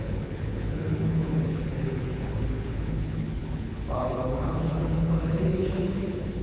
Shiva Temple, Nakasero Hill, Kampala, Uganda - Morning offerings...
The early morning hum of Kampala resonates in the dome of the temple, the city market is buzzing in the streets all around, but here inside, the priest is following his routine of morning offerings and prayers… people are dropping in on the way to work, or to the market, walk around from altar to altar, praying, bringing food offerings, ringing a bell at each altar…
11 July, 07:10